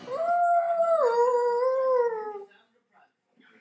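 One long, loud howl lasting about two seconds: it rises at the start, drops in pitch about a second in, wavers, then trails down and stops.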